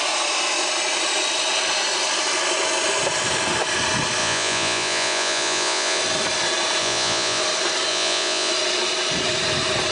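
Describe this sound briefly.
Felder Variofeed 4 power feeder running: its electric motor and gearbox turning the four feed rollers with a steady whir and a steady whine.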